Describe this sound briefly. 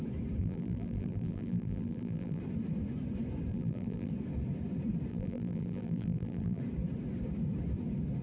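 Steady low roar of a jet airliner's engines and rushing air, heard inside the passenger cabin as the plane climbs after takeoff.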